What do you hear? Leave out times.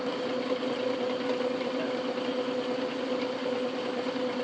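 Small metal lathe running steadily, its motor and belt drive giving an even hum, while a cutting tool relieves the corner of a 3D-printed plastic handle held in the chuck.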